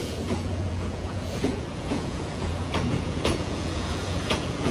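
Vietnam Railways passenger coaches rolling past along a platform: a steady low rumble with the wheels clacking over rail joints, the clacks coming in pairs about every second and a half.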